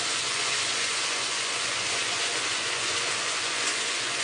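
Lamb shanks frying in hot oil in a pan: a steady, dense sizzle with fine crackling from the spitting oil.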